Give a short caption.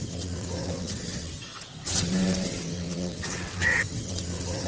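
Large black carpenter bee buzzing in flight among leaves.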